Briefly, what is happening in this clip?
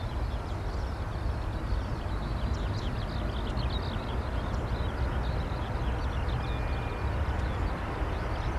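Jet noise from a Boeing 737-800's CFM56 engines on final approach: a low rumble that grows gradually louder as the airliner nears. Quick high chirps sound over it.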